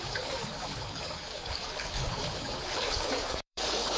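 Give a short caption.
Water rushing and churning in a canal lock chamber while the lock's paddles are open.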